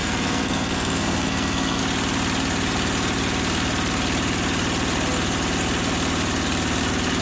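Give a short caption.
Belt-driven cast-iron meat grinder running steadily under load as meat is fed through it, its motor giving an even, unbroken hum.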